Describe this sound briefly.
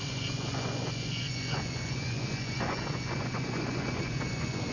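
Quadcopter's electric motors and propellers buzzing steadily, heard close through the onboard camera, their pitch stepping up and down as the throttle changes.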